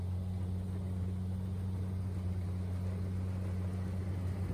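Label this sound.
combine harvester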